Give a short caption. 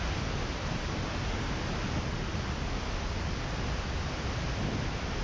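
The wide curtain of waterfalls at Iguaçu Falls crashing into the river, heard close up as a loud, steady rush of water.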